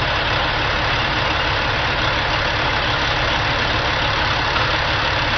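Semi truck diesel engine idling steadily, a constant low rumble heard from inside the cab.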